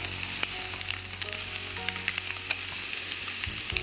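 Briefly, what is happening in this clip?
Marinated chicken pieces sizzling on a hot gas grill grate: a steady frying hiss full of small crackles and pops.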